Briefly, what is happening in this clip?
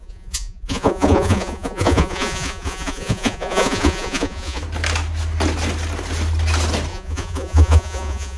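A cardboard parcel being unpacked by hand: brown packing paper crumpling and rustling and bubble wrap crinkling, with scattered knocks and scrapes of the box and its flaps.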